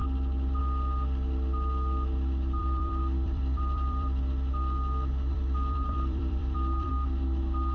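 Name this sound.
road roller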